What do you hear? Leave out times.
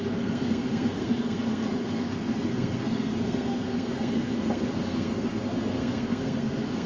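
Steady hum and rumble of a tram heard from the driver's cab while the tram stands and inches forward at low speed.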